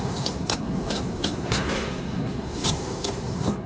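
A knife slicing through a whitetail deer's hide and hair as it is cut free around the front leg: a faint, irregular run of short, crisp snicks.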